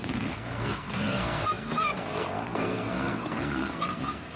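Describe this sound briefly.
Several small youth dirt-bike engines revving and riding past one after another, their pitch rising and falling as each goes by, with a few loud peaks as bikes come close.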